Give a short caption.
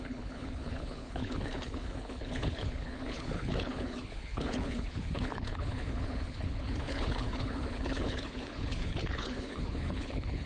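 Mountain bike descending a dry dirt trail: wind rushing over the camera's microphone, tyres on loose dirt and rock, and the bike rattling continuously over bumps.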